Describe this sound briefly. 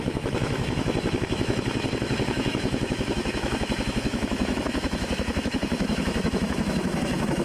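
Boeing CH-47 Chinook tandem-rotor helicopter hovering under a heavy sling load: steady fast rotor chop over turbine noise.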